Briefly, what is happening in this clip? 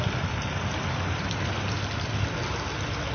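Small fountain jets arcing into a pool, giving a steady splashing of water.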